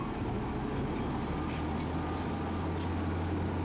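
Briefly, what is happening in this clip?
Caterpillar D10T bulldozer's big diesel engine running close by. A deep low drone fades and returns a few times over a dense mechanical noise.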